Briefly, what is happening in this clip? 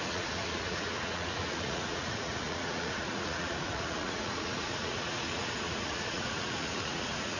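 A Boeing 737-800's CFM56-7B turbofan engines running steadily as it taxis in to the stand: a constant rush of jet noise with a faint high whine.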